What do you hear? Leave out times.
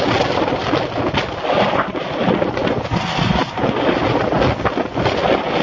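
Wind buffeting the microphone of a bike-mounted camera on a road bike moving at about 29 mph: loud, steady rushing noise that swells and dips in gusts.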